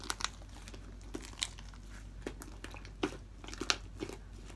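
Homemade slime being squeezed and stretched between the hands, giving faint, scattered small clicks and crackles as air bubbles in it pop.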